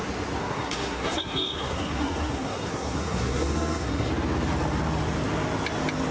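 Street traffic with a vehicle engine running steadily close by and a short horn toot about a second in. A metal spatula clicks and scrapes now and then on an iron griddle.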